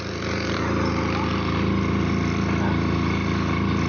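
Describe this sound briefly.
A portable generator engine running steadily while an electric chipping hammer works the concrete, roughening the old surface so the new cement mortar will bond.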